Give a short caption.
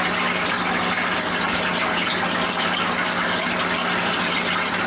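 Aquarium filter running: water trickling and dripping steadily into the tank over a low steady hum.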